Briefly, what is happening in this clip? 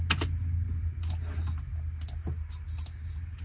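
Typing on a computer keyboard.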